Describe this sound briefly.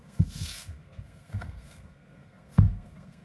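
Kitchen handling noises.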